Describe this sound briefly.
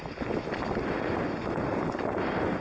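Mountain bike riding over a rough dirt track, heard through a helmet camera: tyres on gravel and dirt, frequent knocks and rattles from the bike over bumps, with wind buffeting the microphone.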